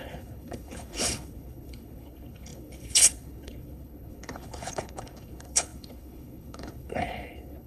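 A few faint, scattered clicks and short rustles from a cardboard box being shifted in the hands, with a sharper click about three seconds in.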